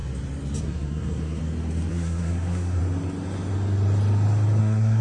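GAZelle Next minibus's Evotech 2.7-litre four-cylinder petrol engine heard from inside the cabin as it drives, a steady low drone with road noise. About three and a half seconds in the engine pulls harder, its drone growing louder and a little higher.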